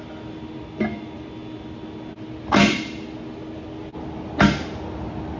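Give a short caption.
Metal parts of a billet aluminium three-piece wheel knocking together as the painted wheel center is fitted into the polished rim halves.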